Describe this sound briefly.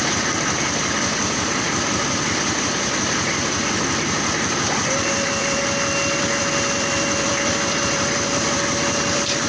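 Dump truck's hydraulic hoist pump whining with a steady tone as it raises the dump bed, over the truck's idling engine.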